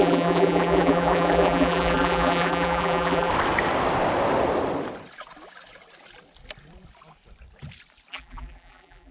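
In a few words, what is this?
river rapid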